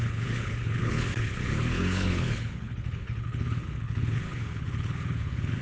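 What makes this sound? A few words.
motorcycle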